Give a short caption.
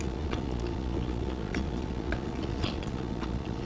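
Close-up mouth sounds of chewing grilled beef intestines (gopchang): small wet clicks and squelches.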